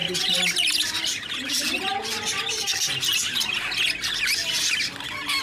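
Budgerigars chattering: a dense, steady run of quick chirps and harsh squawks.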